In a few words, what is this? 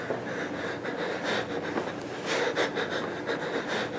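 breathing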